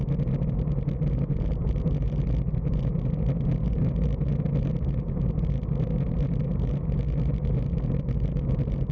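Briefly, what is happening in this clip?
Steady wind buffeting and rushing over a bike-mounted action camera's microphone at riding speed, mostly a low rumble.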